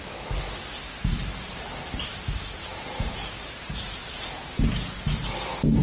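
Marker pen writing numbers on a whiteboard: faint, short scattered strokes, the loudest group near the end.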